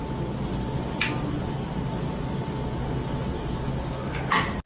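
Bolinho de chuva batter frying in a small pan of hot oil: a steady sizzle, with a light click about a second in and another near the end. The sizzle cuts off abruptly just before the end.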